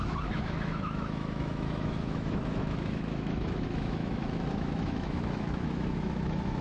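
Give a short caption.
Racing go-kart engines running at speed, loud and without letup, their pitch rising and falling.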